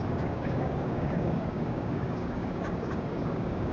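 Mallard hen giving a few short quacking calls to her ducklings, over a steady background noise.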